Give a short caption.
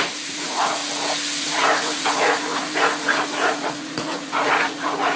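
Water poured into a hot pan of browned ground beef and cream of mushroom soup hisses and sizzles.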